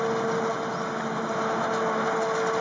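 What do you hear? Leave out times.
Self-propelled forage harvester chopping maize and blowing it into a trailer, with a John Deere tractor running alongside: a continuous machine drone with a steady high whine, growing louder as the machines come closer.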